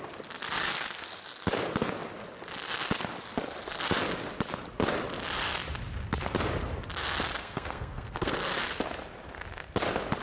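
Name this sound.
fireworks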